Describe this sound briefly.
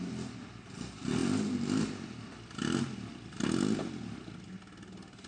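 Healey Silverstone's Riley four-cylinder engine revved in repeated short bursts of throttle as the car is manoeuvred, pitch rising and falling with each blip, with some clatter.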